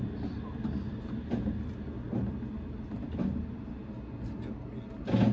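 Shonan Monorail 5600-series suspended monorail car moving out of a station, with a steady low running hum and a few light knocks. A louder rush of noise comes in near the end.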